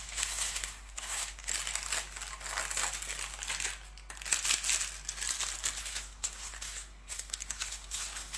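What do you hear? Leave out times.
Paper muffin liners crinkling and rustling as they are pulled apart and pressed into the cups of a metal muffin tin, in uneven spells with short pauses.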